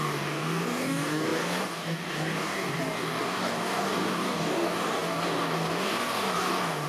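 Nissan Patrol 4x4's engine running at high revs under load on a steep dirt climb, over the hiss of tyres spinning in loose dirt. The revs rise briefly near the start and again about six seconds in, and the sound drops away abruptly just before the end.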